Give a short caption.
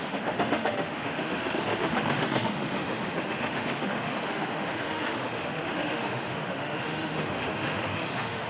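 Double-stack container well cars of a freight train rolling past: a steady rush and rumble of steel wheels on rail.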